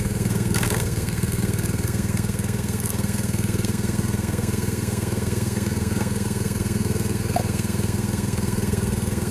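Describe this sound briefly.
1975 Case 224 garden tractor's engine running steadily, driving a homemade hydraulic wood splitter. Scattered knocks and cracks of firewood being split and handled sound over it.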